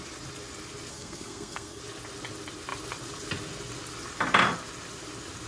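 Onions, mushrooms and peppers sizzling steadily in a pan of olive oil and tomato paste while being stirred, with a few light utensil ticks and one short, louder clatter of a spoon on the pan about four seconds in.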